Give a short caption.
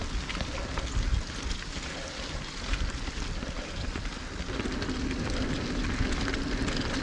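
Mountain bike rolling along a stony dirt track.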